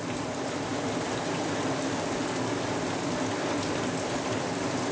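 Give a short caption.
Steady hiss of rain falling, heard through an open door.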